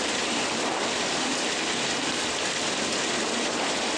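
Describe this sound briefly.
Steady splashing hiss of falling water.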